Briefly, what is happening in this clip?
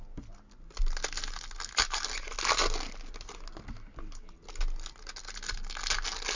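Foil wrapper of a trading-card pack crinkling and tearing as hands open it, in irregular rustling bursts.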